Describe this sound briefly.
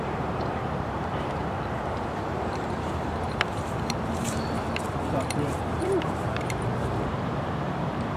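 Steady outdoor background hiss.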